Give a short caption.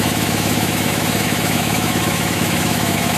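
Band sawmill running with a steady, unchanging drone as its blade cuts lengthwise through a large log.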